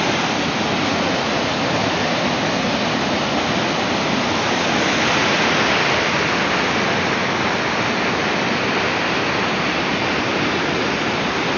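Steady rushing of flowing water, an even noise that holds level throughout.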